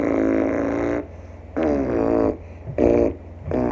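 A child's lips buzzing in a beatbox lip bass, blown through pursed lips without voice and pushed toward the corner of the mouth. There are four buzzes: a steady one about a second long, a second that slides down in pitch, a short third, and a steady last one.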